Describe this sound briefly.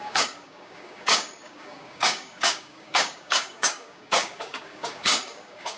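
Hand hammer striking red-hot leaf-spring steel on an anvil.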